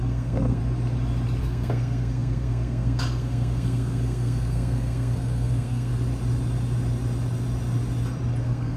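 Steady low hum of running machinery, with a faint short click about three seconds in.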